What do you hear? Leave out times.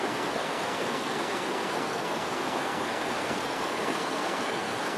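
Salmon River whitewater rapid: a steady, loud rush of churning water pouring around boulders.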